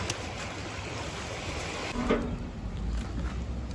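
Water lapping at a sandy shore with outdoor wind noise. After a short knock, a low rumble takes over.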